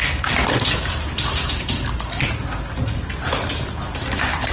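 Metal wire pet pen rattling and clicking irregularly as husky puppies climb and scrabble against its bars.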